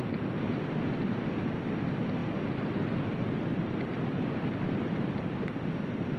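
Steady rushing water noise of underwater wave surge, even and unbroken.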